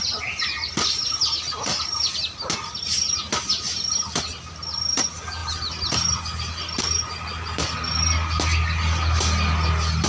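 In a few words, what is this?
hoe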